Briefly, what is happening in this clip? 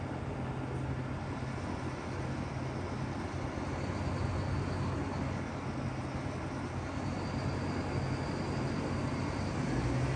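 Scania K360UA articulated bus heard from inside the cabin while under way: the diesel engine runs steadily.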